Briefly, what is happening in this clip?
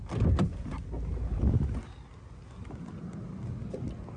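Minivan door being opened with a couple of sharp latch clicks, some shuffling.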